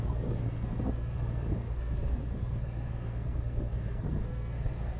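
Farm tractor engine running steadily at slow parade speed, heard from aboard as a constant low drone.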